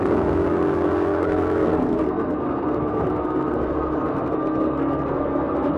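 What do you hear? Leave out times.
Motorcycle engine running on the move, its pitch climbing slowly.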